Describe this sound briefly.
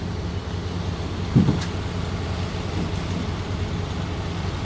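Engine running steadily.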